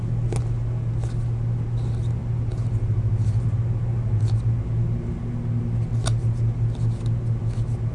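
A stack of Topps Chrome trading cards being shuffled through by hand: faint sliding of stiff, glossy card stock with a few sharper flicks, over a steady low hum.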